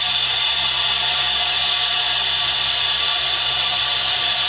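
Milling machine spindle running an 8 mm chamfer mill through 2017 aluminium alloy, chamfering the edge of a gearbox casing. The cutting sound is steady, with a high tone held throughout.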